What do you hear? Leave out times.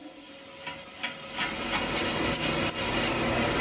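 Metal lathe turning a steel wheel rim, the cutting tool scraping and shaving metal into curled swarf.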